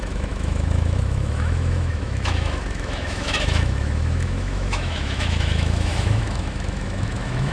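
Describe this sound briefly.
Classic cars, among them a 1970s Ford Pinto, driving slowly past one after another, their engines running at low speed.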